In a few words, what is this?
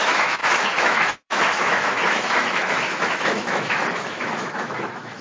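audience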